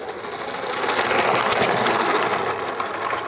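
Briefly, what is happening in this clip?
Battery-powered G-scale model steam locomotive running on garden track, its electric motor and gears running steadily. The sound swells as the engine passes close by several times, with sudden changes between shots.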